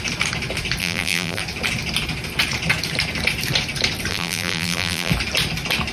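Domestic cat lapping water from the bowl of a sink: faint, quick wet clicks about three or four a second.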